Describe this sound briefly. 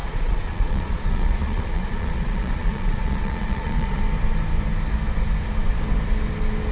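Onboard sound of a JR Hokkaido 721 series EMU motor car (KuMoHa 721) under power: its MT61 DC traction motors with thyristor phase control give a deep steady hum, and the 4.82 gear-ratio drive adds a gear and motor whine. The whine climbs slowly in pitch as the train accelerates, in several overlapping tones.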